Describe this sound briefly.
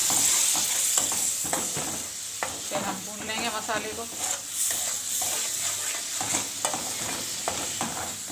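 Spice masala sizzling as it fries in oil in a metal karahi, stirred continuously with a perforated metal spoon that scrapes and clicks against the pan.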